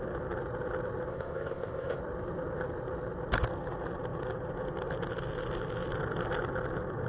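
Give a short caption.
Steady wind and road rumble picked up by a handlebar-mounted camera on a road bike riding fast in a group, with a faint steady hum.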